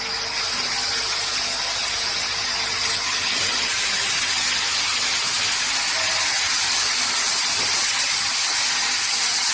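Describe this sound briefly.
Machinery on a bottling line running steadily: a loud, even hiss over a low hum from the conveyor and the round-bottle labelling machine.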